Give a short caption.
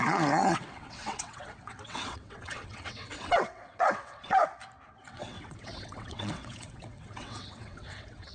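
A dog barking in short, sharp bursts.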